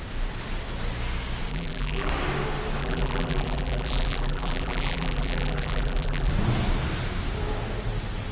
Vilniaus šv. Pranciškaus Asyžiečio parapija, Maironio gatvė, Vilnius, Litauen - Vilnius, church ambience
Inside a small historical church at Vilnius city. The sounds of whispering visitors entering the space through the wooden door and the sounds of cameras taking pictures of the religious objects and paintings.
international city sounds - topographic field recordings and social ambiences
Vilnius, Lithuania